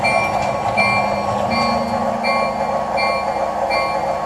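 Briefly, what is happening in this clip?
S-gauge model train rolling along the track with a steady running rumble.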